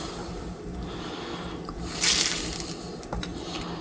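Metal slotted spoon working through sauce in a glass baking dish to lift out a baked fish fillet: faint wet squishing and scraping, with a short louder squish about two seconds in and a few light clicks after it.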